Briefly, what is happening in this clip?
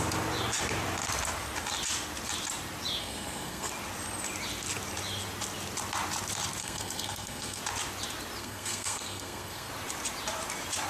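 A small resin brush dabbing and stippling fiberglass cloth over a plastic-wrapped foam form to wet it out with resin, a scatter of quick, irregular soft taps and crinkles in clusters.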